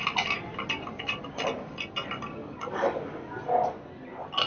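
Small stainless steel cup being handled: a series of light, irregular metallic clicks and taps, each with a brief ring.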